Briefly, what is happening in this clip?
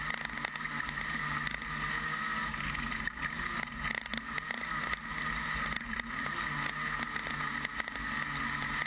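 Modified production speedway car's engine running hard at racing speed, heard from inside the car as a loud, steady drone, with frequent short knocks and rattles.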